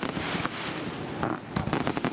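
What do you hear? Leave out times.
Aerial fireworks display.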